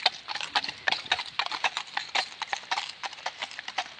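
Two shod police horses walking on a wet paved path: a quick, irregular clip-clop of overlapping hoofbeats.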